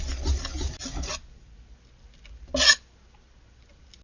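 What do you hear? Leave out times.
Wire balloon whisk beating cake batter in a stainless steel bowl: rapid, rhythmic scraping and swishing in two loud bouts, the later one working cake flour and cocoa powder into the egg-yolk batter.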